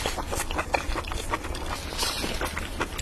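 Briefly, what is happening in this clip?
Close-miked eating sounds of pig intestine being bitten and chewed, with many short wet clicks of the mouth and lips, a few louder bites, and a steady low hum underneath.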